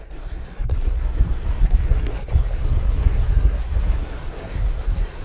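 Wind buffeting an outdoor microphone: a low, gusty rumble that swells and drops, stepping up about half a second in, with a faint hiss above it.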